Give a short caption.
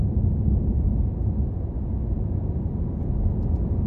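Steady low rumble of a car driving at speed on an asphalt highway.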